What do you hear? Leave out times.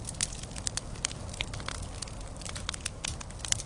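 Campfire crackling.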